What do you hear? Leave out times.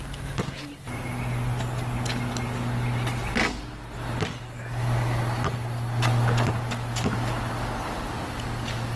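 A basketball bouncing and striking the backboard and rim, about ten sharp hits spaced irregularly, over a steady low hum.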